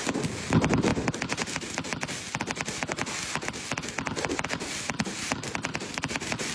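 Fireworks going off in rapid crackling volleys, many sharp pops a second, with a louder burst about half a second in.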